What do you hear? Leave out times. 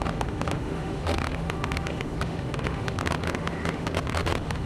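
Dashcam recording from inside a moving car's cabin: steady low engine and road rumble as the car drives along the highway, with frequent short knocks and rattles.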